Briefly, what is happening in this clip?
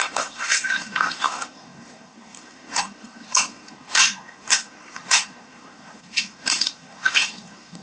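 Slime being pressed, poured and squeezed by hand: an irregular run of short, sharp pops and clicks as the slime is squashed and pulled apart.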